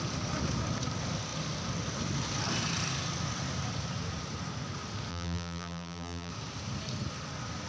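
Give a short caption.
City traffic noise heard from a moving bicycle, under a rough, low wind rumble on the phone's microphone.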